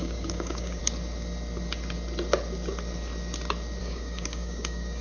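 Thick milk-powder cream (creme de ninho) pouring into a plastic tub, with soft squelching plops and scattered light clicks over a steady low hum.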